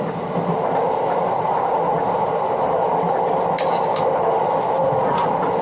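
Running noise inside a moving JR West 681 series limited express car: steady wheel-on-rail noise that grows slowly louder, with a few short clicks about midway.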